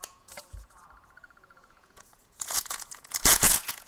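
A trading-card pack being torn open and its wrapper crinkled by hand. It starts after a few light taps, about two and a half seconds in, and is loudest near the end.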